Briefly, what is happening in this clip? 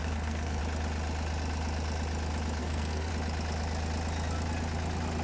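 Deutz D4506 tractor's air-cooled four-cylinder diesel engine idling steadily at a low idle.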